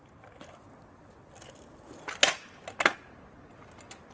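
Small stunt scooter rolling on rough tarmac with a low steady rumble, and two sharp clacks against the road, one about two and a half seconds in and one about three seconds in.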